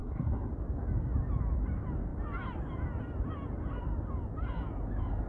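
Several birds calling with short, repeated, falling cries, over a low rumble of wind on the microphone.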